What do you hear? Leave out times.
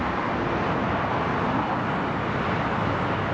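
Four-engined Airbus A380 jet noise on approach and landing.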